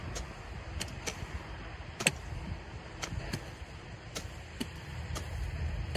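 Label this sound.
grub hoe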